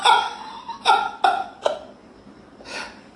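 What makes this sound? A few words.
laughter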